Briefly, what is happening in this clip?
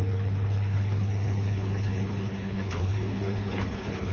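Diesel engine of a Cat tracked log loader running steadily as the machine swings its boom and grapple.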